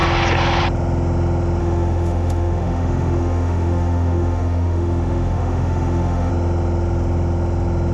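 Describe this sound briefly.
Light aircraft's piston engine and propeller droning steadily at constant power, heard from inside the cockpit.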